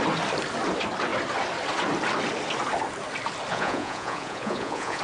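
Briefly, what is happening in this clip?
Water lapping and splashing against a small boat's hull, an uneven wash of noise with many short slaps.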